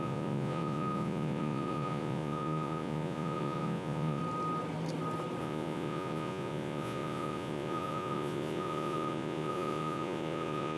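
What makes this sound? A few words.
backup alarm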